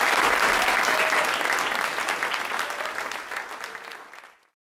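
Audience applauding, the clapping fading out steadily over about four seconds.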